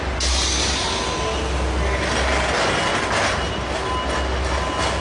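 Car assembly-line machinery noise: a steady low hum, with a sudden hiss about half a second in and a few short knocks near the middle.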